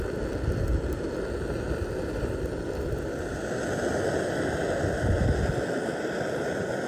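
A slice of bread frying in oil in a pan over a gas camping stove: steady sizzling together with the hiss of the burner, over a low rumble that drops away about five and a half seconds in.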